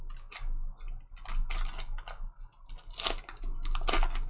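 A trading-card pack wrapper being crinkled and torn open and the cards handled, in several short irregular crackling bursts over a low steady hum.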